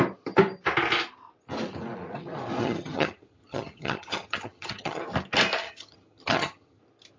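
Old galley faucet pulled up out of its countertop hole, its braided metal supply hoses scraping and knocking against the edge of the hole in a rapid run of rubs and clatters.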